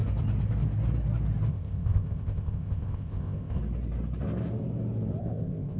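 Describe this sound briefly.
A car engine idling steadily, low-pitched, with people talking in the background.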